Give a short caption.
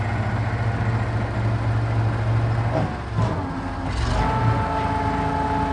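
Truck crane's engine running steadily.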